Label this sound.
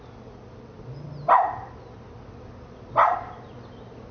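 dog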